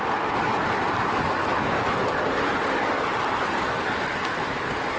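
Steady rushing noise of a road bike ridden at speed beside a highway: tyres on the paved path, wind and passing traffic, easing off slightly toward the end.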